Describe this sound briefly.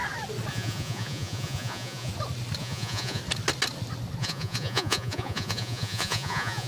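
A steady low hum with faint bird calls.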